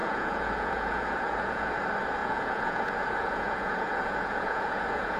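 A steady, even rushing noise over a low rumble, unbroken throughout, with no speech.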